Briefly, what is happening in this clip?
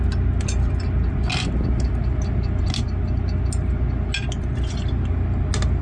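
Glassware and ice clinking and tapping while highball drinks are mixed.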